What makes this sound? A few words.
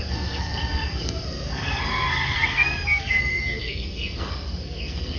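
rooster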